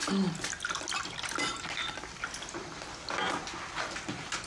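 Red wine poured from a bottle into glasses, with light clinks of glassware and tableware; the sharpest clink comes about three and a half seconds in.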